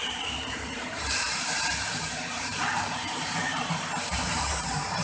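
Freshly roasted coffee beans pouring out of a 5 kg drum roaster's discharge door into its stirring cooling tray: a loud rushing hiss of beans that starts about a second in and keeps going.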